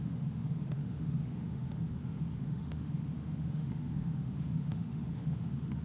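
Steady low hum, with a faint tick about once a second.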